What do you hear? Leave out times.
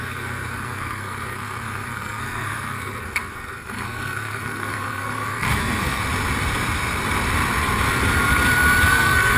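ATV (quad bike) engine running under way, a steady engine sound heard from the rider's seat.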